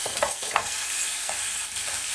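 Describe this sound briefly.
Ground meat frying in hot oil in a non-stick pan, sizzling steadily.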